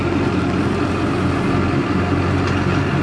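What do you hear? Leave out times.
Pickup truck engine idling steadily.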